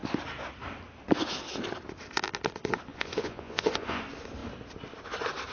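Soft rustling with many irregular small clicks and crackles, densest between about one and four seconds in.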